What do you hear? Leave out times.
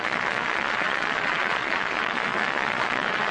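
Crowd applauding in a long, steady ovation that does not let up.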